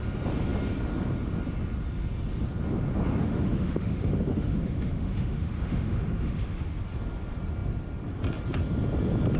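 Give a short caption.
Wind buffeting the microphone of a pole-held action camera in flight under a parasail: a loud, uneven rumble.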